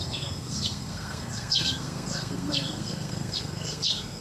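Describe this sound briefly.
Small birds chirping.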